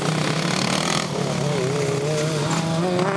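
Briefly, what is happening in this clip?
Racing ride-on lawn mower engines running hard as the mowers lap a dirt track, their pitch rising and falling with the throttle.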